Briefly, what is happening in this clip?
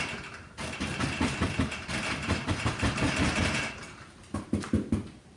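A paintbrush tapping rapidly against a stretched canvas as oil paint is dabbed in wet-on-wet, the taut canvas answering each tap. The tapping comes in three long runs with brief pauses between them.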